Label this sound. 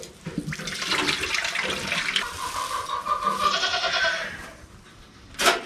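pouring water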